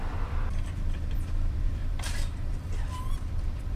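Steady low vehicle rumble, with a short rattle of a metal shopping cart about two seconds in as a man climbs into it.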